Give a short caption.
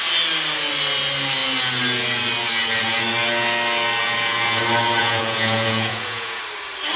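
Angle grinder with an abrasive disc grinding the rusty steel flange left over from an old quarter panel off a car body.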